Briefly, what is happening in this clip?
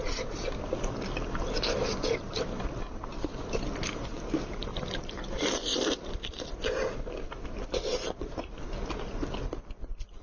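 Braised pork hock being torn apart by hand in plastic gloves, with close-miked chewing. The sounds come as an irregular string of short tearing and mouth noises.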